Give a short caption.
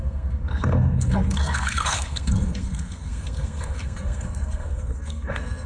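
Water sloshing and dripping in a filled sink as a wet baby monkey is lathered by hand, over a steady low rumble.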